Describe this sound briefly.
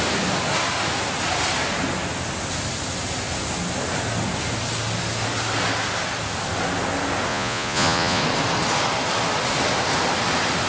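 High-pressure water spraying from a car wash wand: a loud, steady hiss.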